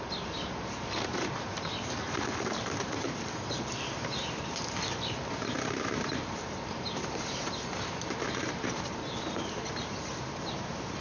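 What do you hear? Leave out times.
Nylon tie-down strap being pulled through its buckles and D-shackles to cinch a dry bag onto a motorcycle's pillion seat. It comes in bursts of rustling webbing with sharp buckle clicks.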